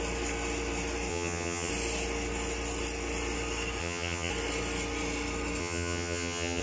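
Steady, unchanging hum and whir of a small electric motor running, with a constant low drone under it.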